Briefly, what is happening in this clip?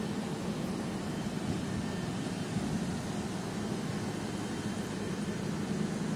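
A steady low machine hum, like an engine or motor running, over continuous outdoor background noise.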